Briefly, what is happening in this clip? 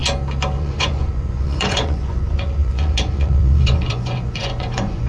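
Irregular metal clicks and clinks of a wrench working the stabilizer chain bolts and hardware on a tractor's three-point hitch.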